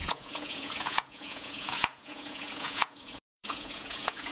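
Cooking at a gas stove: a steady hiss with a faint hum underneath and four or five sharp clinks and knocks of cookware. The sound cuts out briefly about three and a half seconds in.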